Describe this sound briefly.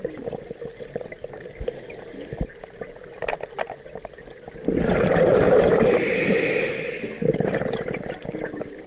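A scuba diver breathing through a regulator underwater.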